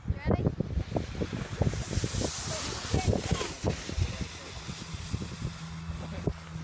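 Wind buffeting the microphone in irregular low thumps, with a few distant children's shouts. About one and a half seconds in, a plastic sled sets off down packed snow, and its base hisses over the track for a second or so.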